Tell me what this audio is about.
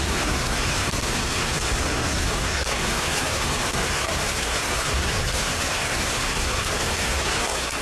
Sound effects > Natural elements and explosions
RAIN steady rain with dripping water on coy mat
Steady rain falling onto a metal roof with water dripping from overflowing gutters onto a coy mat